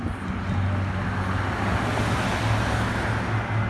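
Street traffic: a vehicle engine running steadily under a swell of tyre and road noise that builds and fades through the middle as a pickup truck drives past and away.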